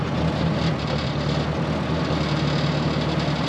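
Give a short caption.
Ford 641 Workmaster tractor's four-cylinder engine running steadily.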